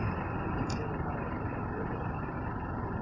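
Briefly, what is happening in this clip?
Steady road and engine noise of a moving motor vehicle.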